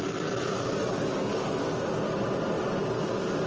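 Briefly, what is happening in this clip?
Steady roar of a commercial gas wok burner, with fish sizzling as they fry in oil in the wok.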